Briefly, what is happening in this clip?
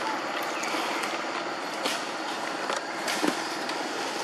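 Steady outdoor background noise with a few faint, brief clicks scattered through it.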